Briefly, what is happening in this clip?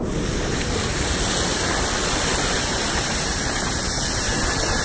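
Whitewater of a flooded river rapid rushing steadily around a kayak.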